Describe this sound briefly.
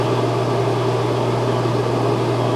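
Steady hum of a small fan motor, even and unbroken.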